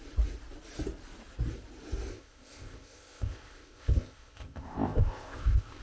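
Footsteps walking at an even pace, a low thud about every half second or a little more.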